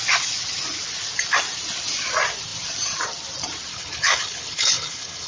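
Spiced peas, onion and tomato frying in mustard oil in a kadhai, sizzling steadily while a plastic spatula stirs the spices in, with about six short scrapes of the spatula against the pan, the sharpest about one and a half seconds in and near the end.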